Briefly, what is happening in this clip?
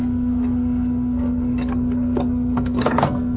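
A tow truck's engine running steadily with a constant hum, under repeated short metallic clinks and rattles.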